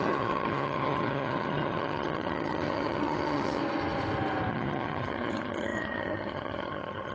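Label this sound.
electric dirt bike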